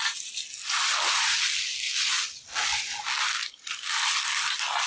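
Plastic bubble wrap crinkling and crackling as it is pulled off a metal miniature and crumpled in the hands, going on and off with short pauses about two and a half and three and a half seconds in.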